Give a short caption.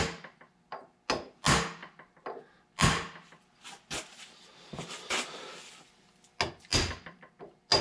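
Hammer tapping on a steel punch to bend up the lock tabs on the bolts of a John Deere B power lift piston: a long series of sharp metallic taps in irregular runs.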